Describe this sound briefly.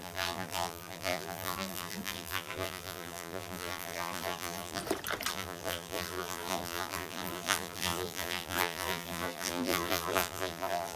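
A golden retriever and a toy poodle eating from bowls.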